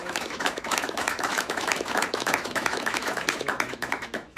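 Audience applauding in a council chamber, many hands clapping densely and then dying away near the end.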